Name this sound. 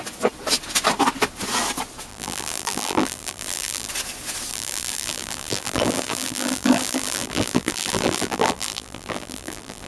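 kitchenware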